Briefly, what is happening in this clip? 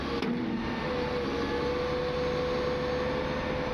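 Gradall XL4100 excavator's engine running steadily while its hydraulics work the telescoping boom, with a steady whine over the engine's rumble.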